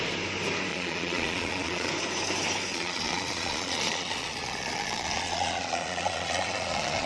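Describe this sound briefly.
Kubota DC-70 Plus rice combine harvester running steadily while it cuts and threshes standing rice, its diesel engine and machinery making a constant loud drone.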